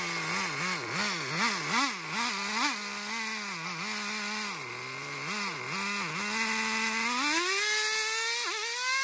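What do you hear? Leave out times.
Small two-stroke nitro glow engine of an RC monster truck running with its wheels off the ground, the throttle blipped so the revs rise and fall quickly.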